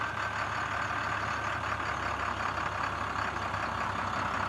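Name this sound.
diesel truck engine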